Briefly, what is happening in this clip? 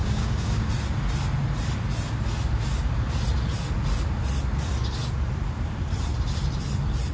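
Aerosol spray paint can being shaken.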